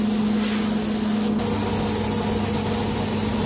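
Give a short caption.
Gravity-feed spray gun hissing steadily as compressed air atomises clear coat lacquer onto a car bonnet, over a steady low hum.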